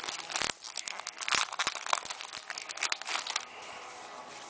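Wrapping around a stack of trading cards crinkling and tearing as hands unwrap it, a busy run of crackles that dies down about three and a half seconds in.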